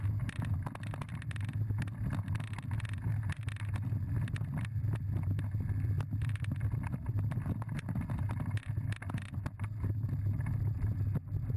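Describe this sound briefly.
Mountain bike ridden fast over a bumpy dirt trail: continuous low wind rumble on the microphone, with tyre noise and frequent rattles and knocks from the bumps.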